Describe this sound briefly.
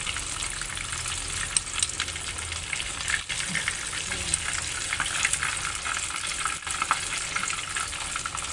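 Small tilapia frying in hot oil in a pan: a steady sizzle with many small pops and crackles. The oil is too shallow to cover the fish.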